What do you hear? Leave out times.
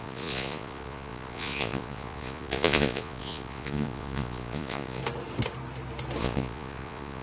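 Metal spoon clinking against a glass mug while stirring a milky drink.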